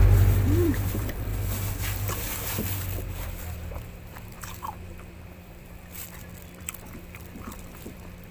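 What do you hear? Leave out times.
Close-up eating sounds of a person biting and chewing rambutan fruit, with small wet mouth clicks.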